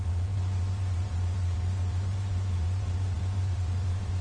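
A steady, loud low hum with a faint hiss over it: the noise floor of the recording, with nothing else happening.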